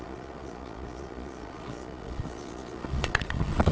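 Marker pen and eraser working on a whiteboard: faint writing at first, then about three seconds in a run of short squeaky strokes and rubs against the board.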